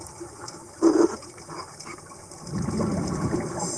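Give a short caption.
Scuba diver's breathing heard underwater.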